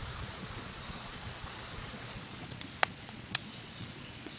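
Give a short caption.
Salt sprinkled by hand onto a raw buffalo steak and a wooden board.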